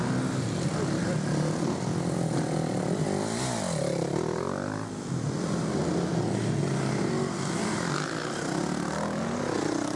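Enduro dirt bike engines revving on a muddy hill climb, the pitch dropping and rising again about three and a half seconds in and once more near the end.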